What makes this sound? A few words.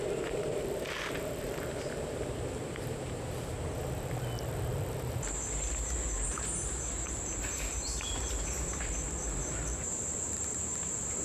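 insects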